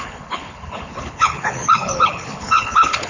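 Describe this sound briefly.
Belgian Malinois puppies yapping in short, high barks, several in quick succession, in repeated bursts, with scattered sharp clicks and crackles between them.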